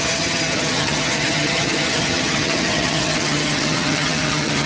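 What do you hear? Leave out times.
Industrial vertical band saw resawing timber planks: a steady machine hum and rasp of the blade through wood, its pitch sagging briefly and recovering several times as boards are pushed into the cut.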